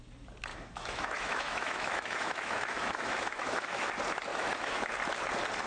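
Audience of adults and schoolchildren applauding. The applause breaks out about half a second in and keeps up as a steady, dense clapping.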